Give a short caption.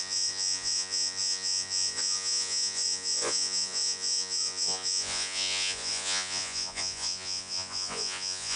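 Insects chirring in the garden.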